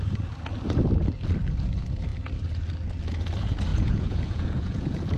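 Wind buffeting the microphone of a mountain bike's handlebar camera, over a low rumble of tyres and short rattles and clicks from the bike riding fast down a rocky trail.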